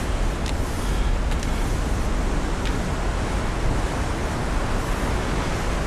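Steady roar of wind and ocean swell, with wind buffeting the microphone, and a few faint clicks in the first few seconds.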